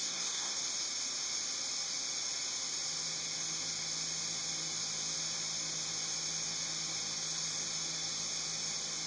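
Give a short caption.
20 mm three-insert indexable shoulder end mill (WIDIA Victory Shoulder Mill 11) milling 4140 (42CrMo4) alloy steel at about 3,200 rpm. It makes a steady high-pitched cutting hiss over a steady low tone that matches its tooth-passing rate.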